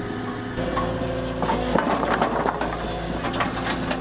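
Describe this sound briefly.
Skid steer loader's diesel engine running under load while its grapple bucket scrapes and shoves rocks and dirt, with repeated knocks and crunches of stone.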